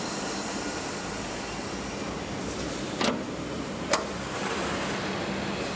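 Steady low mechanical hum over a rumbling noise, with two sharp clicks a little under a second apart about halfway through.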